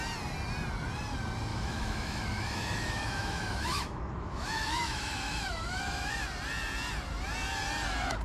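Brushless motors and propellers of a GEPRC Cinelog 35 FPV cinewhoop drone whining, the pitch rising and falling as the throttle is worked, over a steady low rumble. About three and a half seconds in, the whine rises sharply, cuts out for a moment and comes back. It drops away near the end.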